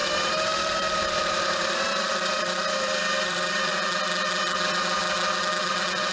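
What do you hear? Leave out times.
The brushless motors and propellers of an Eachine Wizard X220 racing quadcopter, whining steadily in flight.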